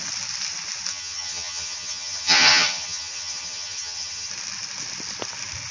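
Chopped onions and ginger-garlic paste sizzling in hot oil in a kadhai, a steady hiss as they are sautéed towards browning, with a brief louder burst of noise about two and a half seconds in.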